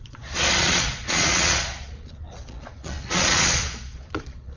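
A person breathing hard close to the microphone: two loud, hissy breaths back to back about half a second in, and another a little after three seconds.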